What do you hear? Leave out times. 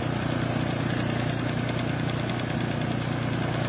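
Gas-engine snowblower running steadily while throwing snow: a constant, unchanging engine drone with a strong low hum.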